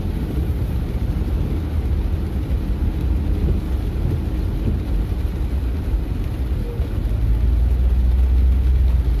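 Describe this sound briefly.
Steady low rumble of a car driving on a wet road, its engine and tyres heard from inside the cabin.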